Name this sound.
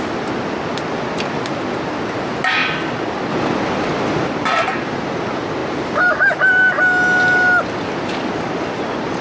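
rooster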